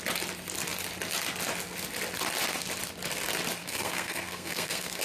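A bag of fashion jewelry crinkling as it is opened and rummaged through by hand: an irregular string of crackles, loudest about two seconds in and again near the end.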